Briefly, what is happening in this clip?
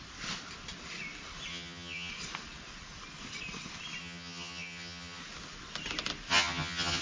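Small birds chirping in woodland, with short repeated calls throughout over a steady outdoor hush.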